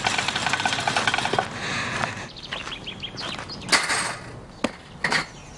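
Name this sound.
baseball bat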